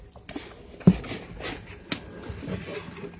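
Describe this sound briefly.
Irregular clicks, knocks and light rustling of hands and plastic as a code reader is plugged into the truck's diagnostic connector under the dash.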